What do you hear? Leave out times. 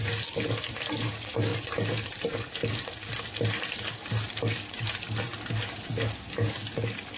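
Hot oil sizzling and crackling in a clay pot as a tempering of mustard seeds, urad and chana dal, dried red chillies and curry leaves fries.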